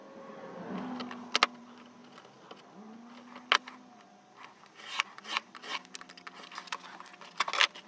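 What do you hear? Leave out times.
Light clicks, taps and scrapes of a small steel rule and bookbinding board being handled on a cutting mat, with a few sharper clicks as the rule and board are set down and shifted.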